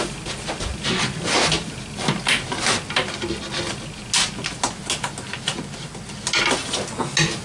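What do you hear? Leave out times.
Scattered sharp clicks and light knocks of craft supplies being rummaged through and handled, over quiet room tone.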